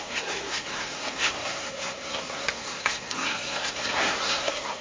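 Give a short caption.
A gloved hand scraping and pulling loose mortar and brick debris out of a hole in a masonry wall: scattered small scrapes, clicks and crumbling, over a faint steady hum.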